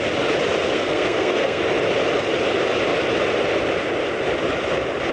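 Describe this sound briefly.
Blizzard wind buffeting the microphone.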